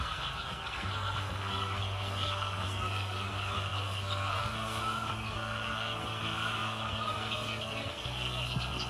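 A pen full of young broiler chicks peeping continuously, a dense chorus of many overlapping high cheeps, over a low steady hum.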